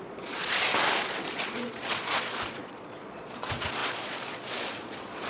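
Plastic shopping bags and wrapping rustling and crinkling in short bouts as they are handled.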